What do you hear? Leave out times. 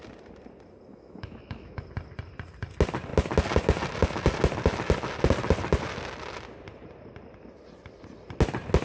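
Fireworks going off.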